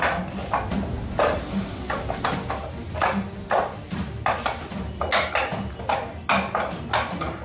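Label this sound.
wooden dummy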